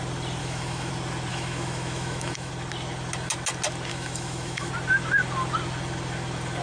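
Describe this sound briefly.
Vehicle engine idling steadily, with a few sharp clicks.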